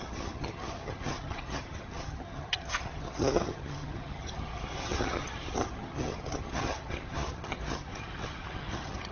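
A person biting and chewing crumbly cookies softened in milk, close to the microphone, with scattered short clicks and smacks of the mouth.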